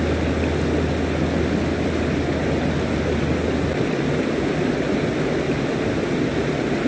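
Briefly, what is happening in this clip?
Creek water running steadily over rocks, a constant rushing with no change in level.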